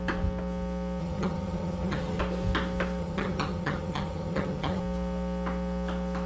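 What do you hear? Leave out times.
Chalk tapping and scratching on a blackboard as equations are written: many short, irregular taps and clicks over a steady low hum.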